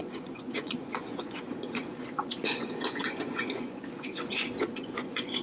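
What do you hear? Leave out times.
A person eating: crunchy bites and wet chewing with lip smacks.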